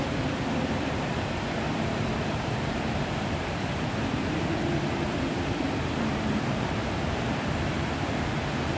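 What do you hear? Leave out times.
Ornamental fountain running: water jets falling into the pool with a steady splashing rush.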